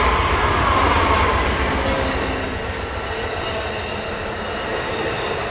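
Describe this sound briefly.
An Amtrak Superliner passenger train rolling past and fading away as its last cars go by. After a sudden cut the train is heard approaching from a distance, growing louder until its cars pass close by with steady wheel-on-rail noise and some squealing.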